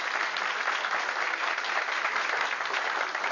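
Audience applauding: dense, steady clapping from a large seated crowd.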